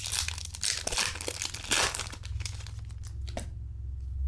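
A foil trading-card pack wrapper being torn open and crinkled, with the sharpest rips about one and two seconds in, then quieter rustling as the wrapper is handled.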